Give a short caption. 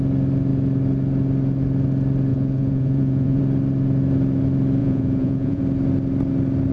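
Single-engine piston airplane's engine and propeller at full takeoff power, heard from inside the cockpit as a loud, steady drone through the takeoff roll and liftoff.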